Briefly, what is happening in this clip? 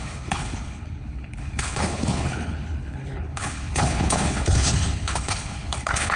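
Sepak takraw balls being kicked and bouncing on the court.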